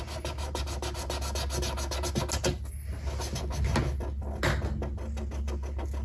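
Felt-tip marker rubbing back and forth on paper laid on cardboard, a quick run of scratchy colouring strokes, with a couple of louder ticks midway.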